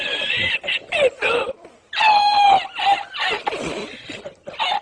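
A man's high-pitched, squealing laughter in broken bursts with short gasping pauses between them, the loudest squeal about halfway through.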